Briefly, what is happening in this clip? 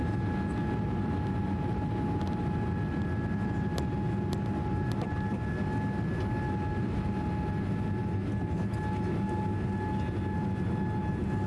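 Cabin noise of a Boeing 787-8 climbing out after takeoff: a steady roar from its GEnx turbofan engines and the airflow over the fuselage, with an unchanging high whine on top.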